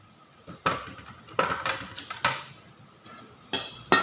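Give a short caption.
Metal kitchenware knocking and clinking as baking tins, a mixing bowl and a spoon are handled.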